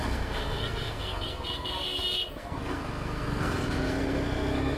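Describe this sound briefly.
Honda sport motorcycle's engine running on the move, with wind noise, its pitch rising and falling with the throttle.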